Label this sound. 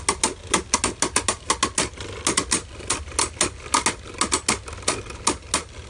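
spinning top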